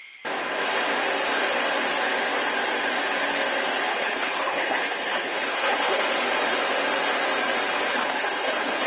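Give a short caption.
Handheld gas blowtorch flame hissing steadily as it heats the top of a steel propane bottle.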